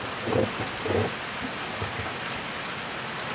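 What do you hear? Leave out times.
Steady hiss of light rain falling.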